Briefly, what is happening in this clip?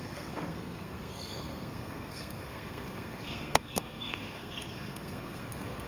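Blue-and-gold macaw's beak knocking and biting at the camera: sharp clicks, singly and in small clusters.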